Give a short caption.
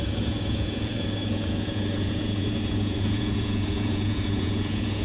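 Currys Essentials washing machine in its load-distribution stage before a spin: the drum motor hums steadily as the drum turns with sudsy water swishing inside.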